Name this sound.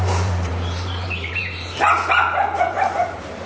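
dog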